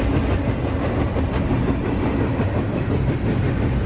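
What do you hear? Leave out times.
Double-stack intermodal container train rolling past at close range: a steady loud rumble and clatter of the well cars' steel wheels on the rails.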